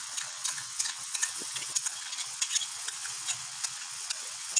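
Egg, onion and chillies frying in a metal kadai: a steady sizzle with irregular sharp crackles, as soy sauce and tomato sauce go into the hot pan.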